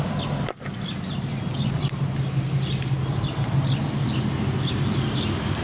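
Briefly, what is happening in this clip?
A low engine hum.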